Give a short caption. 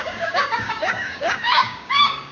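Several girls laughing and giggling in short bursts.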